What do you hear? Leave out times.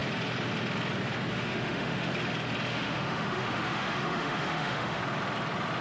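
A heavy engine or machine running steadily.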